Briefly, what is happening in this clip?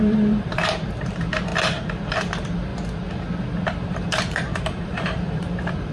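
Lipstick tubes and makeup brushes clicking and clacking against each other and the sides of a clear faceted cosmetics holder as fingers rummage through it: scattered light clicks and rattles.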